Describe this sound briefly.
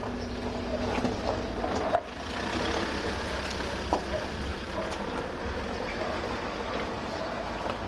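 Rail vehicle running.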